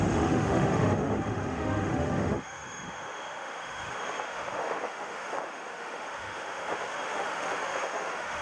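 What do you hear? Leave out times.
Rushing water and wind along the hull of a ship under way at speed, with gusts buffeting the microphone. A faint steady high whine runs underneath.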